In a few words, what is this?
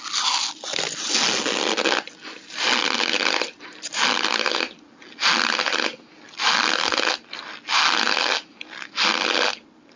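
cornstarch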